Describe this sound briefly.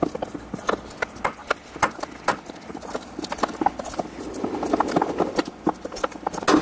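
Irregular sharp metal clicks and clinks of a ratchet, socket and extension turning out a 10 mm bolt on the intake manifold.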